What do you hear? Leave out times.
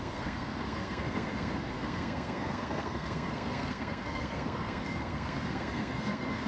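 Freight cars of a BNSF freight train rolling past on the rails, a loud, steady clatter of wheels with a high steady squealing tone running under it.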